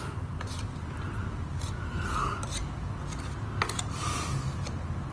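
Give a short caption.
Small steel leaf trowel scraping over cornice cement on a plaster cornice, sharpening up its profile: short, repeated scraping strokes.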